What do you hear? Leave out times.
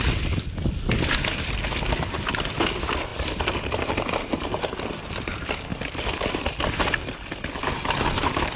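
Trek full-suspension mountain bike ridden fast down a rocky, muddy singletrack: a constant rumble of knobby tyres over stones and roots, with frequent knocks and rattles from the bike.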